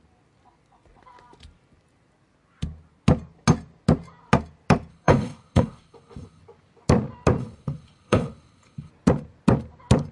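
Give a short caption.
Cleaver strokes working a snakehead fish on a wooden chopping board.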